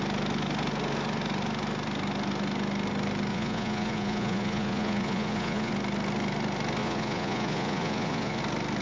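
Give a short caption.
Small gasoline engine of a Woodland Mills HM130 portable bandsaw sawmill running.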